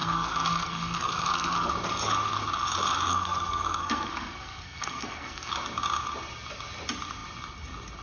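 Powered fluid extractor sucking brake fluid out of a clutch master cylinder reservoir through a thin tube: a steady running sound over a low hum that fades out about halfway through, followed by a few scattered sharp clicks.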